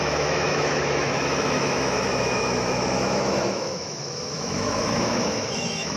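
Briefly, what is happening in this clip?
JCB backhoe loader's diesel engine running under load as the front bucket pushes and levels soil.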